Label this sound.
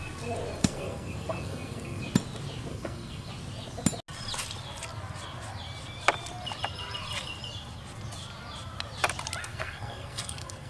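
pouring water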